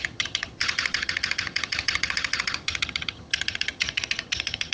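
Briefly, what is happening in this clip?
Typing on mechanical keyboards with stock, unlubed Invokeys Matcha Latte long-pole switches: first a Gingko with FR4 plate and case foam.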